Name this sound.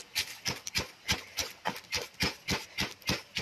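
mortar and pestle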